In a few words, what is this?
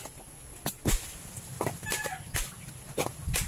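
bolo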